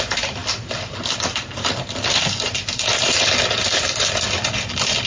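Plastic bag crinkling and rustling in the hands as a small toy is pushed back into it, a dense run of fine crackles that grows busiest in the second half.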